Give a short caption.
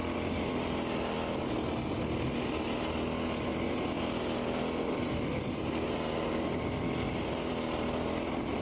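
Brush cutter (kusakari-ki) engine running steadily while cutting grass.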